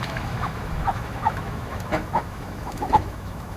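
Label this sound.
duck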